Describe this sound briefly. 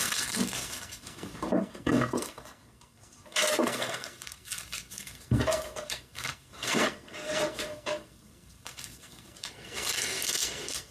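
Plastic shrink wrap crinkling in bursts as it is peeled off a metal trading-card tin, with a few sharp knocks.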